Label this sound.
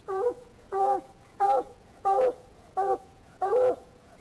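dog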